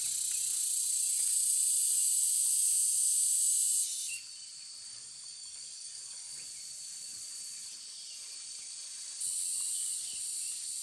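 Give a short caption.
Countryside ambience: short repeated calls from chickens or small birds over a faint hum of insects.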